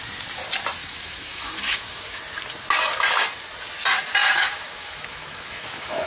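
Metal utensils clanking and scraping in two short bouts about a second apart, over a steady faint hiss.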